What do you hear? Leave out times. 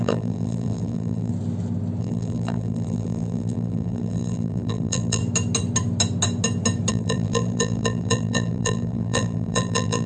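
Wire whisk beating a stiff batter in a glass mixing bowl.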